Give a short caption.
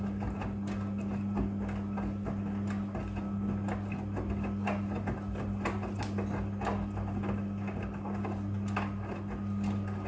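Front-loading washing machine tumbling a wet load during the wash cycle: a steady hum with irregular clicks and knocks as the clothes fall in the drum.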